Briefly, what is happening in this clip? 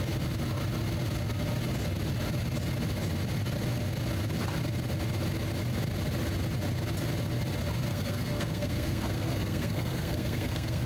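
Steady in-flight cabin drone of a Boeing 777-300ER on approach, heard inside the cabin: a loud low rumble of airflow and its GE90-115B turbofan engines, with a few steady hums over it.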